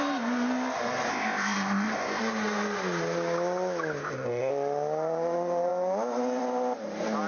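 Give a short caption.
Peugeot 106 rally car's four-cylinder engine revving hard, its pitch rising and stepping with gear changes.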